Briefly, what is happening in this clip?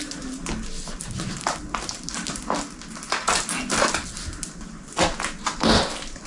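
Small scissors snipping and picking at silver tape wrapped round the capped end of a PVC pipe, with the tape crinkling and tearing in irregular bursts.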